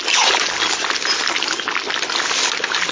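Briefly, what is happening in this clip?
Chicken legs bubbling and sizzling in a large iron kadai of gravy over a wood fire.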